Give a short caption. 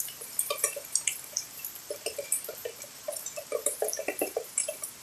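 Rain dripping.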